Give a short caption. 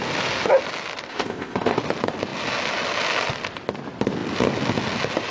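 Aerial fireworks going off.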